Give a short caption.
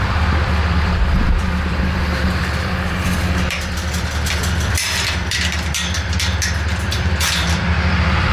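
A steady low motor hum.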